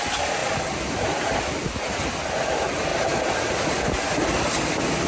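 Steady rush and rumble of water streaming past a Dragonfly 800 trimaran's hulls as it sails at about 16 knots, with wind noise and small irregular thumps of chop against the hull.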